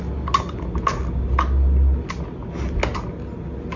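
Irregular sharp clicks and light knocks of parts of an Army Armament R905 Steyr AUG A3 airsoft gun being slid and pressed together by hand, with a brief low rumble of handling in the middle.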